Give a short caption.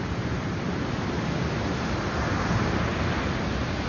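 Pacific Ocean surf.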